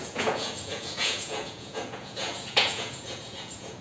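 Chalk writing on a chalkboard: a run of short scratchy strokes and taps as words are written out, the loudest stroke near the three-second mark.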